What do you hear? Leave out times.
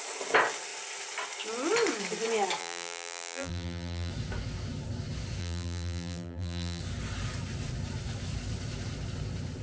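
Corn cheese and butter sizzling in the small metal tray of an electric grill while a metal spoon stirs and scrapes it.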